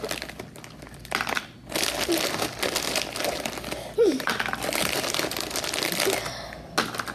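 A bag of Flamin' Hot Cheetos crinkling as a hand rummages inside it for chips, in stretches with short pauses between.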